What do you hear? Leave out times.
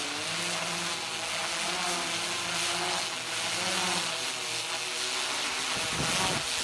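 DJI Matrice 210 RTK quadcopter's propellers humming as it comes in and lands on return-to-home, growing louder as it nears.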